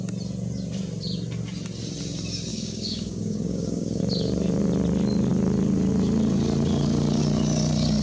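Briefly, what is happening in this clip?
A motor vehicle's engine passes by.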